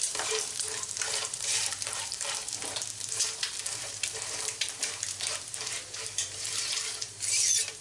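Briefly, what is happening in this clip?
Flipped egg frying in hot oil in a pan, sizzling and spitting with many small crackling pops.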